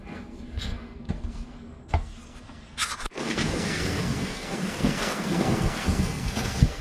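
Wind on the microphone with scattered light knocks, then, after a sudden cut about three seconds in, a garden-hose nozzle spraying water into a metal roof gutter: a steady, loud hiss with spatter.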